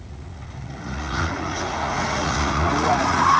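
Car engine accelerating hard through an autocross cone course, its pitch climbing, with tyre noise building and starting to squeal near the end.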